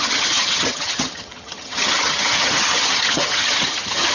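Aluminium foil cap crinkling and crackling as hands press and adjust it over the hair, with a short lull about one and a half seconds in.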